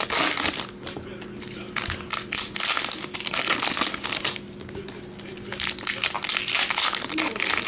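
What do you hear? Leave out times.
Foil trading-card pack wrappers being torn open and crinkled by hand, in stretches of crackling broken by short pauses.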